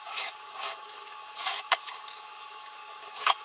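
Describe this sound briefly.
Plywood panels knocked and shifted into place.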